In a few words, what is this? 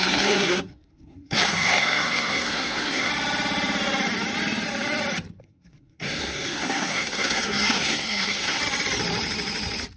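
hole saw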